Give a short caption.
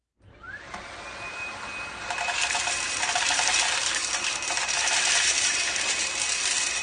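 Dreame T20 cordless stick vacuum starting up.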